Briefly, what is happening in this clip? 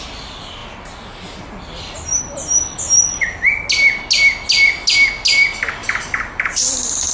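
Nightingale singing: phrases of rapid repeated notes, some high and clicking, others lower and buzzing.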